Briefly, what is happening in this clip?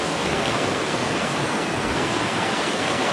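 Small rocky forest stream running fast over stones and riffles: a steady, even rush of water.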